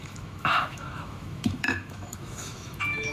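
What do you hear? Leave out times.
Close-up eating sounds as boiled sea snail meat is pulled apart by hand: small wet clicks and smacks.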